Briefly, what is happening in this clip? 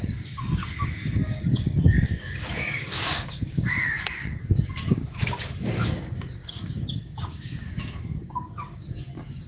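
A flock of Aseel chickens clucking and calling in a pen, with many short high chirps throughout and a steady low rumble underneath.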